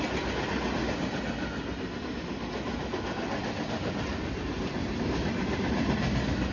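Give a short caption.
Freight train flatcars rolling past.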